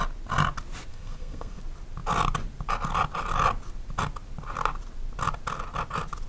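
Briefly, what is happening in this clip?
Sharpie pen writing on cold-press cotton watercolor paper: a long run of short, irregular pen strokes as letters are drawn.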